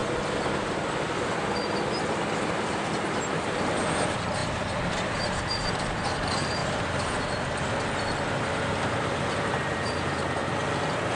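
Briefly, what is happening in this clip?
Caterpillar D6 LGP bulldozer's diesel engine running steadily as the crawler pushes a blade-load of gravel and dirt across a driveway.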